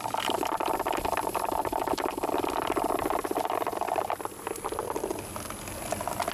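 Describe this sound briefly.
Several Hexbug robot bugs buzzing and rattling as they scuttle across the plastic floor of a storage tub and bump into wooden blocks, a dense fast clicking that swells and fades.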